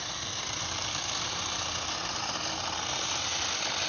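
Toy RC car's small electric motor whirring and its tyres rolling on asphalt with a light rattle, getting steadily louder.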